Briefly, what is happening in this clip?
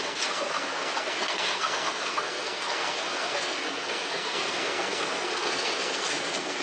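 Loaded bogie coal hopper wagons of a freight train rolling past, a loud steady rumble of wheels on rail with clickety-clack over the rail joints.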